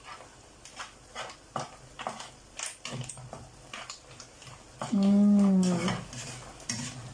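A black plastic slotted spatula stirring seafood in sauce in a non-stick frying pan, scraping and tapping against the pan in repeated short strokes, with a light sizzle. About halfway through, a single drawn-out vocal note lasts about a second and falls in pitch at its end.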